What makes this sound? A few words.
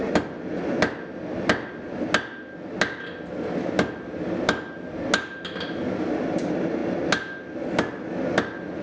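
hammer on anvil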